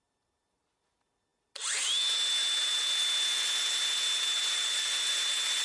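DeWalt DCG405B 20V brushless 4-1/2-inch cordless angle grinder switched on about two seconds in, spinning up within a fraction of a second to a steady high whine and running free with no load. It measures about 92.7 dB at 3.5 feet.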